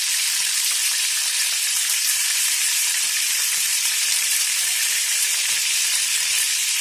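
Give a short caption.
Chicken pieces frying in hot oil in a pan.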